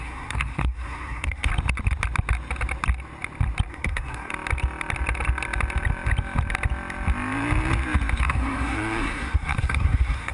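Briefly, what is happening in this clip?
ATV engine running while riding a rough dirt trail, its pitch rising and falling with the throttle a few times. Under it is a constant low rumble with frequent short jolts.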